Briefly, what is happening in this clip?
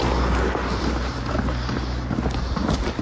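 A car driving past up the road.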